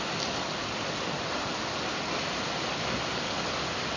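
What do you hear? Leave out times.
Swollen, muddy stream rushing over rock rapids: a loud, steady rush of water.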